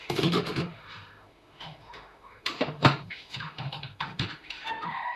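Clicks, knocks and rattles of a CRT TV's main circuit board and its wiring being handled and lifted, with one sharp knock about two and a half seconds in.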